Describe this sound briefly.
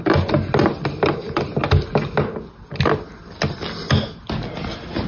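Screwdriver driving a screw into a plastic switch cover plate.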